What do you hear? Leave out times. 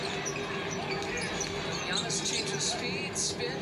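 Basketball game broadcast audio playing at a low level: steady arena crowd noise with a basketball bouncing on the hardwood and a commentator's voice faintly under it.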